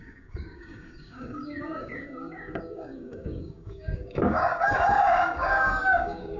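A rooster crowing once, a loud call of nearly two seconds that starts a little past halfway, beginning with a sharp thump. Faint short bird or chicken calls come before it.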